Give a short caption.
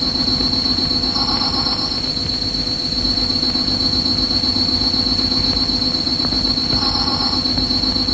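Film soundtrack night ambience of insect-like trilling: a steady high-pitched trill over a low, rapidly pulsing drone.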